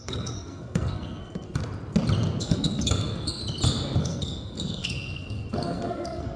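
Basketball game play: a ball bouncing repeatedly on a gym floor, with many short high squeaks from sneakers on the court.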